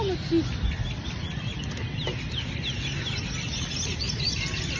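Small birds chirping faintly, many short falling chirps scattered throughout, over a low steady rumble.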